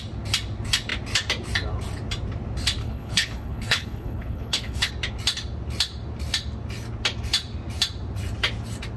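Sharp metallic clicks from hand tools working on the transmission's mounting bolts, a few a second at uneven spacing, over a steady low hum.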